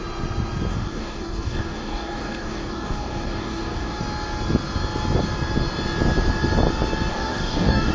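ZSSK class 381 electric locomotive pulling slowly away with its train, giving a steady mechanical whine of several constant tones. A low rumble from the wheels grows louder in the second half.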